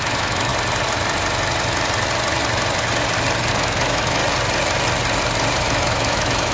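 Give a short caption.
2012 Chevrolet Cruze's four-cylinder engine idling steadily, fitted with a newly installed Stigan turbocharger.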